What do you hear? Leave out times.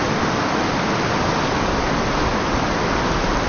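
Fast, shallow river water rushing and splashing over rocks in a riffle close by, a steady loud wash.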